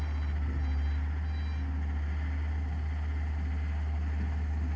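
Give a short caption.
John Deere 325 skid steer's diesel engine running steadily as the machine drives.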